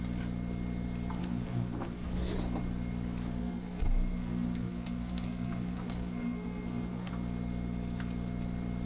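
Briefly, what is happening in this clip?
A steady low mechanical hum, like a motor or fan running, unchanging throughout.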